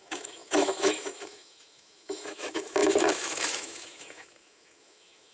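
Two short spells of dry rustling and scratching in a grass nest as hatchling chicks shift about, one about half a second in and a louder one from about two to four seconds in.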